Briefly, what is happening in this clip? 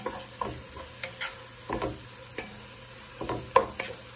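Wooden spoon stirring sliced onions in a nonstick pot.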